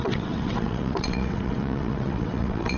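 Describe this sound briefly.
Wooden chopsticks clinking and tapping against ceramic bowls while noodles are eaten: about nine light, short clinks spread irregularly over the stretch, some with a brief ring.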